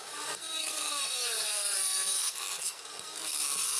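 Dremel rotary tool with a cutoff wheel cutting through a small brass pipe: a high gritty grinding over the motor's whine, which wavers in pitch as the wheel bites. It runs in two passes, with a short letup about two and a half seconds in.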